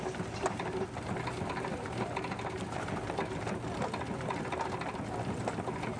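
Horse-powered wooden inclined treadmill and small grain separator running: a steady, dense clatter and rattle of wood and moving parts, with a sharp knock under a second in.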